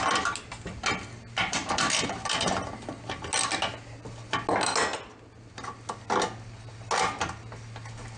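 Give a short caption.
Hand ratchet with a socket on an extension clicking in short runs as nuts are backed off an old outboard motor, along with metal clinks of the socket and tools on the nuts.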